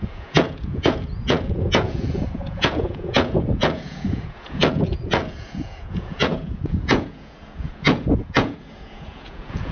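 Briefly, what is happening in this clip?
A Cold Steel SR1 tanto-point knife stabbing again and again into a car's sheet-metal hood, each stab a sharp metallic hit.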